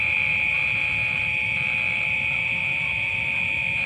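Steady, high-pitched electrical buzz from a homemade electrofishing rig running while its two rods are held in the water.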